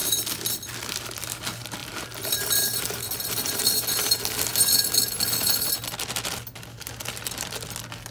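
Small gold-filled watch band tops poured from a plastic zip bag into a glass jar: a continuous clinking rattle of metal pieces on glass with crinkling of the bag, thinning out about five and a half seconds in.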